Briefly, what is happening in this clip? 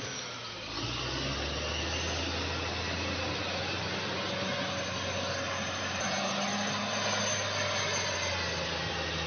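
Caterpillar D6R XL bulldozer's diesel engine running steadily under load as it pushes earth.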